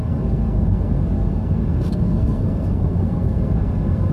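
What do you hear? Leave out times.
Car driving in city traffic, heard from inside the cabin: a steady low rumble of engine and tyre noise.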